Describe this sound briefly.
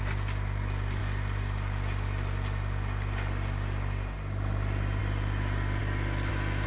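Baumalight CXC530 excavator-mounted hydraulic brush mower shredding tree limbs, with dense cracking and splintering of wood over the steady run of the Bobcat E35 mini excavator's diesel engine.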